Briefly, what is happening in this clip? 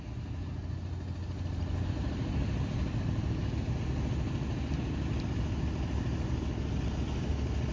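Tour boat's engine running steadily with a low hum, heard from on board.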